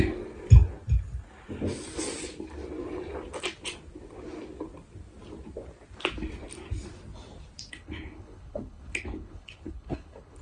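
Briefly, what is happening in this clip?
A person slurping and chewing instant ramen noodles, with wet mouth sounds and small clicks.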